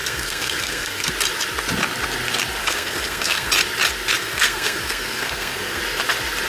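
Beef searing in a hot pot: a steady sizzle with frequent irregular sharp pops and crackles.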